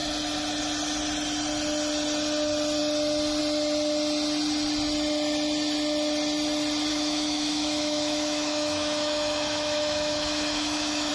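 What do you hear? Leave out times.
Jai Modula heavy-duty CNC router's spindle running with a steady high whine while its bit carves a spiral twist into a wooden column turning on the rotary axis, with the hiss of wood being cut.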